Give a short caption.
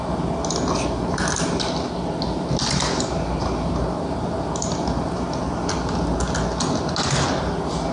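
A few scattered keystrokes on a computer keyboard, faint and sparse.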